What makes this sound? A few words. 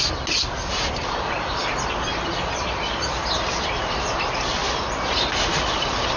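sandpaper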